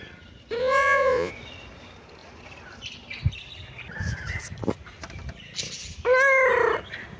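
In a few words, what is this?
cat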